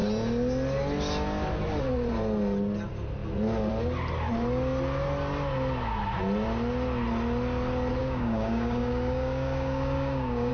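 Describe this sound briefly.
A drift car's engine revving hard through a slide.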